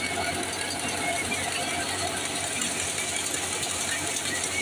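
Tractor-driven wheat thresher running steadily under load while wheat is fed into it: a dense, even mechanical noise from the drum and the tractor engine together.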